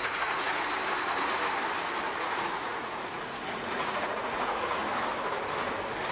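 Mine-train roller coaster cars rattling and clacking steadily along the track.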